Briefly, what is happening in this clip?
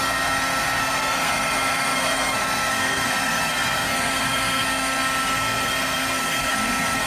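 Embossing heat gun running steadily: a rushing blow of air with a constant high whine, melting embossing powder on the edge of a panel.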